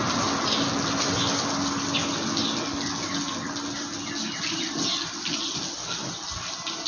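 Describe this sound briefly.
Water from a garden hose spraying and splashing onto a concrete floor.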